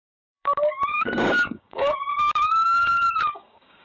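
Pet pig squealing at the front door to be let back inside: two long, high squeals, the second longer, each rising slightly in pitch. Heard through a video doorbell's microphone.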